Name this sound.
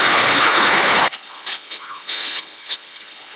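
vacuum cleaner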